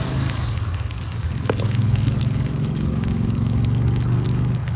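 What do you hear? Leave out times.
A burning car and grass fire crackling.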